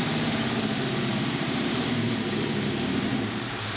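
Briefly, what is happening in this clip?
Chevrolet C10 pickup's engine running just after being started, idling with its pitch rising and falling a little a few times.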